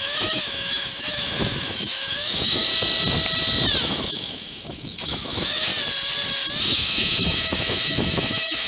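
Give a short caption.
Electric angle grinder with a flat disc grinding a steel circular saw blade: a steady motor whine whose pitch sags each time the disc is pressed onto the steel, over a rough grinding noise.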